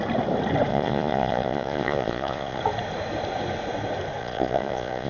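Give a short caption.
Underwater ambience picked up by a diver's camera: a steady, muffled watery rush and gurgle with scattered faint clicks.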